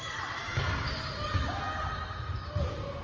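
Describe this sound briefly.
Basketball game in a large gym hall: the ball bouncing on the hardwood court amid players' and spectators' indistinct shouts.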